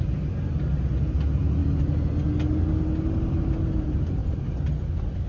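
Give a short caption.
Coach bus driving, heard from inside the passenger cabin: a steady low rumble of engine and road noise.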